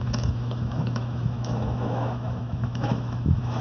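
Soft taps and clicks of cardboard jigsaw puzzle pieces being handled and pressed into place on a table, a few separate clicks with the sharpest just before the end, over a steady low hum.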